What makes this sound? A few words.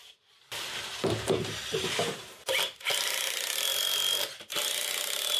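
cordless drill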